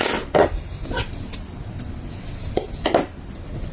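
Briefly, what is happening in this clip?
Several short clicks and taps from handling crochet work.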